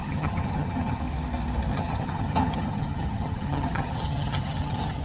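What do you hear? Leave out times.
Diesel engines of earthmoving machines, excavators digging a trench with tractors working around them, running in a steady low drone, with a few faint knocks.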